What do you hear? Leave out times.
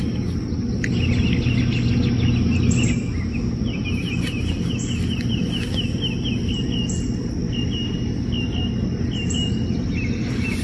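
Outdoor ambience of a small songbird chirping in runs of quick high notes, over a steady low background rumble.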